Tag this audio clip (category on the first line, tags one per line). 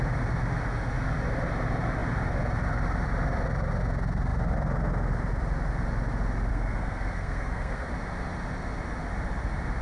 Soundscapes > Nature
alice-holt-forest
artistic-intervention
data-to-sound
field-recording
modified-soundscape
natural-soundscape
nature
phenological-recording
soundscape